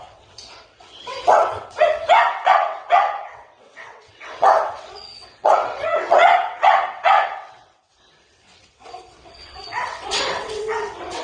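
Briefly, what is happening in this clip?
Small dogs barking in bursts of several quick barks, with short pauses between the bursts.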